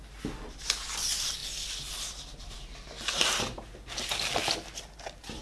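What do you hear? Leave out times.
Paper rustling and sliding in several bursts as a large printed album insert sheet is handled and laid on a wooden table.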